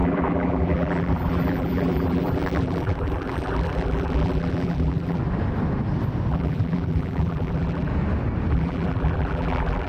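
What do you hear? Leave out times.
UPS Airbus A300 freighter's jet engines at takeoff power, a loud steady roar through the takeoff roll and climb-out, with a high whine that slowly falls in pitch as the jet passes.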